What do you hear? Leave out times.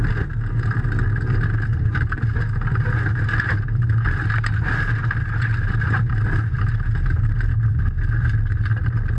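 Rally car engine running hard at high revs, heard from inside the cabin, with gravel stones clattering against the underbody.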